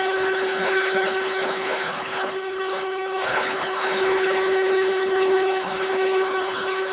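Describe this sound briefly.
Spindles of a mini CNC router with two 800 W spindles whining at a steady pitch while a router bit cuts through a wooden board, adding a rough cutting noise.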